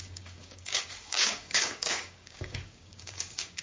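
Black tape being peeled off the seam of a small metal tin in several short, quick pulls, the four loudest coming between about one and two seconds in, with small ticks of handling between them.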